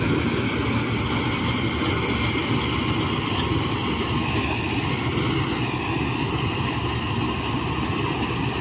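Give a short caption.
Mahindra Balkar B-525 tractor-mounted combine harvester running under load while cutting paddy: steady engine and threshing-machinery noise with a high whine that drifts slowly in pitch.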